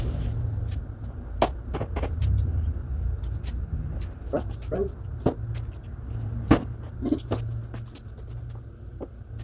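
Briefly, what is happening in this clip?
PVC pipes and fittings clicking and knocking against each other as pipe legs are fitted into a PVC frame.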